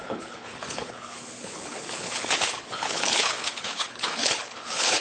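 Thin Bible pages rustling and crackling as they are leafed through to find a passage, with the rustling growing louder and busier about halfway through.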